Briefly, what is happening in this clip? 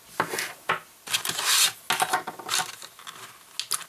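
Clear plastic blister tray crinkling while small plastic and metal spinning-top parts are pulled from it, with a string of sharp clicks as the pieces are handled and set down on a wooden table.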